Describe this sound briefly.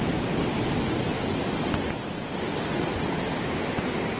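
Ocean surf breaking and washing over the shore, a steady rush of waves.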